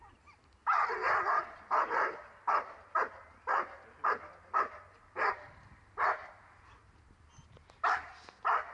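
Young 13-month-old shepherd dog barking at the helper during protection training: a quick burst of barks about a second in, then single barks coming more and more slowly, a pause of over a second, and three more barks near the end.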